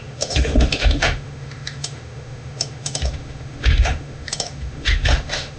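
Irregular clicks of a computer keyboard and mouse.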